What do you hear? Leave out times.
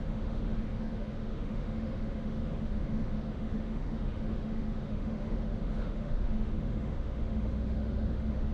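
Steady drone of an HZMB shuttle bus driving along, heard from inside the cabin: engine hum and road rumble with a constant humming tone underneath.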